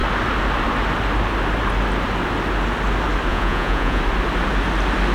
parking lot nearby the wupper river
the city, the country & me: november 27, 2013